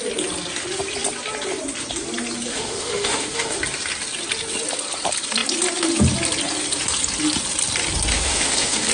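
Spiced fish pieces frying in hot oil in a wok-shaped metal pan: a steady sizzle dotted with many small pops and crackles.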